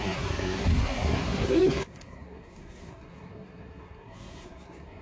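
Outdoor street ambience, a steady rush, with a dove cooing briefly, cut off abruptly about two seconds in to quiet room tone.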